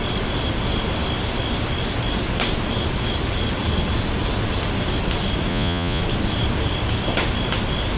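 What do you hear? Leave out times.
Steady pulsed trilling of a night insect chorus, with several sharp isolated pops and clicks now and then.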